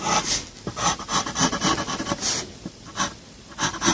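Pencil sketching on paper in a run of short, faint scratching strokes, with a pause of about a second shortly before the end.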